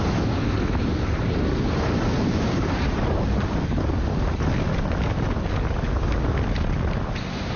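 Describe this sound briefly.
Loud, steady wind buffeting the microphone, with wheel and road roar, as a street luge runs downhill at speed.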